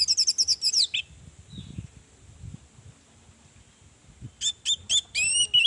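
Orange-headed thrush singing: a quick burst of high, varied notes at the start, a pause of about three seconds, then a run of sharp notes and a wavering whistle that slides down near the end.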